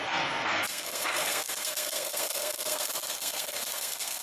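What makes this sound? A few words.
welding arc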